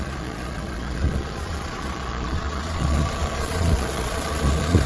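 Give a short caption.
Hyundai Porter II 1-ton truck's CRDi common-rail diesel engine idling steadily.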